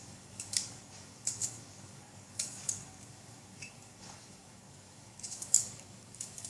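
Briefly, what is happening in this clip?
Small kitchen knife slicing a peeled garlic clove held in the fingers: a string of short crisp cuts, irregularly spaced, some in quick pairs.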